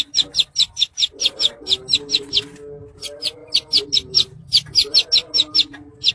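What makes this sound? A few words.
chick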